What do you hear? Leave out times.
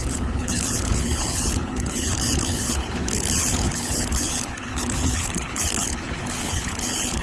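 Boat motor running steadily as the boat backs toward a hooked fish.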